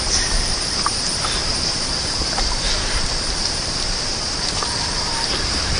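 Insects droning steadily in the background, a continuous high-pitched buzz with a fainter, rapidly pulsing chirp above it, and a few faint ticks.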